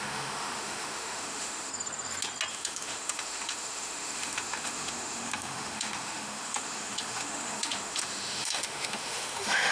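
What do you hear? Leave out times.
Scattered metallic clicks and clinks of a bolt and hand tools against the engine as the starter's top mounting bolt is fitted. Behind them runs a steady high insect trill that breaks off a couple of times.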